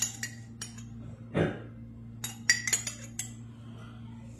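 A metal spoon clinking against the rim of a glass salsa jar in scattered sharp taps, a cluster of them in the second half, as salsa is scooped out. A duller falling sound about one and a half seconds in, over a low steady hum.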